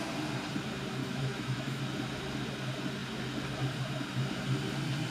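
3D printer with a Bowden-fed E3D hot end printing: its stepper motors hum in quick-changing pitches as the head moves, over a steady fan hiss.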